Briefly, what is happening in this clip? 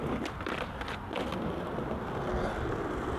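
Skateboard wheels rolling over concrete.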